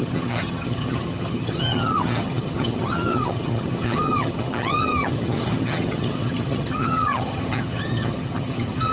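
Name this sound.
kitten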